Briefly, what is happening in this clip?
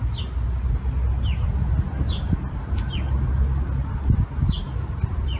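A small bird calling over and over outdoors.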